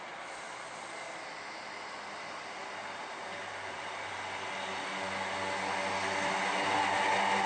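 BREL Class 318 electric multiple unit approaching, a hum of several steady tones over a rushing rumble, growing steadily louder as it draws near.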